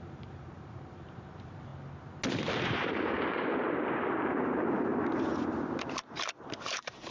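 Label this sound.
rifle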